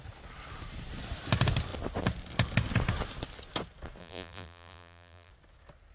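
Handling noise inside a car's cabin: clicks, light knocks and rustles from someone shifting in the seat and moving the hand-held camera, busiest in the first half and dying down to a few faint ticks after about four seconds.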